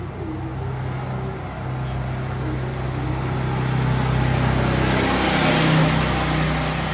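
A motor vehicle passes by: a low engine hum with tyre hiss that grows to its loudest about five and a half seconds in, then fades away.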